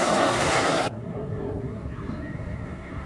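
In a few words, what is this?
passenger train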